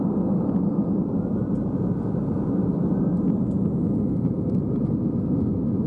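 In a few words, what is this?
jet engine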